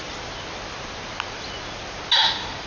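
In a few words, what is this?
crane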